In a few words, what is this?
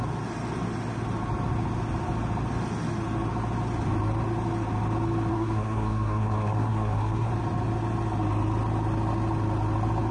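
diesel engine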